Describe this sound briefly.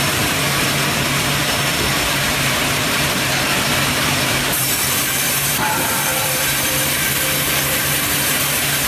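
LBL Brenta log band saw sawing a log fed on a Spider 1260 hydraulic carriage: a dense, steady sawing noise over a low machinery hum.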